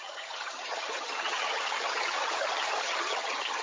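Stream water running, a steady rush that grows a little louder toward the middle and eases off near the end.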